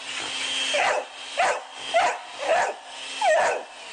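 Wheaten Terrier barking repeatedly, about six barks, over the steady whine of a running electric mixer. The mixer stops near the end.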